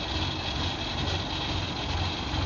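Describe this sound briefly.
Diesel engine of a small tracked farm tractor running steadily.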